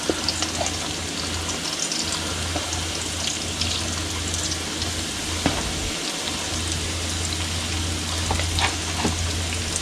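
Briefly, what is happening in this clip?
Breaded crappie fillets shallow-frying in hot vegetable oil in a wok.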